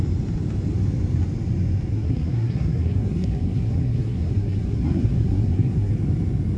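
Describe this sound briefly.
Jet airliner cabin noise: a steady low rumble of engines and airflow heard from inside the cabin at a window seat, with the flaps lowered for approach.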